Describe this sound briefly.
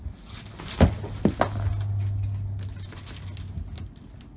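Clumber spaniels shifting about in the bedding of a whelping box: rustling and faint clicks.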